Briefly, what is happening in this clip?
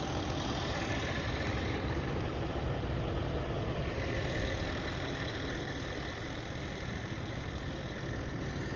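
Scania G480 truck's straight-six diesel engine idling steadily.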